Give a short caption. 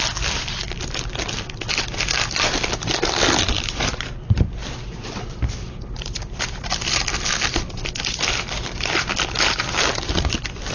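Foil trading-card pack wrapper being torn open and crinkled by hand: a dense run of crackling rustles.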